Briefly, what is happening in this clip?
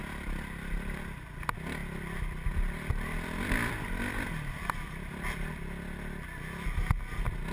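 Dirt bike engine running on a rough trail, revving up and falling back again and again as the throttle is worked, with clattering knocks from the bike over bumps and wind rumble on the helmet-mounted microphone.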